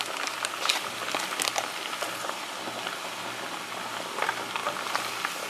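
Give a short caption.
Garlic butter sizzling in a frying pan on low heat as a stick of butter melts into it: a steady crackling hiss with many small pops.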